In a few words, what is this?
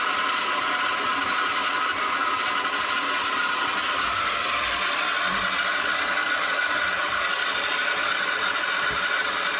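toy washing machine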